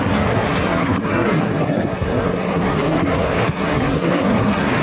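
Boeing 737-800's CFM56-7B jet engines at takeoff thrust, a steady loud roar during the takeoff roll, with wind noise on the microphone.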